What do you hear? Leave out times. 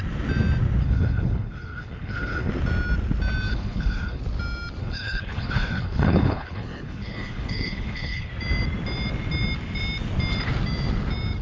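Paragliding variometer beeping in quick repeated pips.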